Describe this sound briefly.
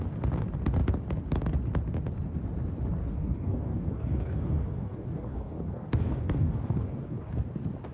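Large aerial fireworks display: a rapid, continuous barrage of shell bursts and crackle over a constant low rumble.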